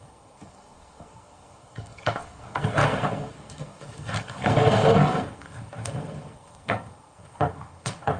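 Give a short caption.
Plastic K'nex rods and connectors being handled and snapped together on a wooden table: scattered small clicks, with a few longer stretches of louder handling noise.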